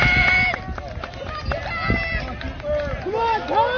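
Spectators shouting encouragement to passing runners: one long held call at the start, then shorter shouted calls from several voices.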